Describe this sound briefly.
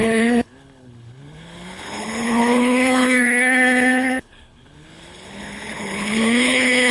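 Rally car engines at high revs, several cars approaching one after another in clips cut hard together.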